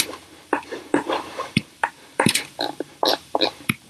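About a dozen faint, irregular clicks, some followed by soft breathy noise.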